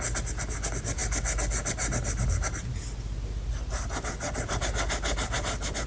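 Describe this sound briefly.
Colored pencil rubbing on sketchbook paper in quick back-and-forth shading strokes.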